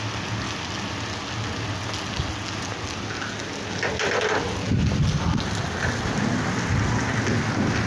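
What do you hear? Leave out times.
Heavy rain falling steadily.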